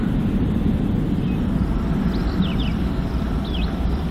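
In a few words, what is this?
bird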